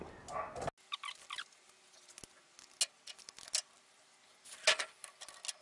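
Light, scattered clicks and taps of metal bicycle parts and a wrench being handled, some of them in small clusters.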